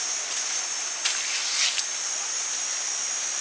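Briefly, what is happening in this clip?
Steady high-pitched insect drone, like crickets or cicadas.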